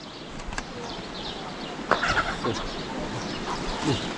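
Chickens clucking, with short animal calls scattered through; a louder call comes about two seconds in.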